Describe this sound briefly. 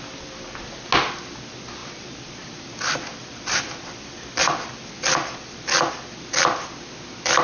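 Chef's knife slicing onions on a cutting board.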